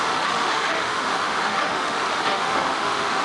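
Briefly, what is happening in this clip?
Bucket-chain gold dredge at work: a steady engine drone with a constant hum.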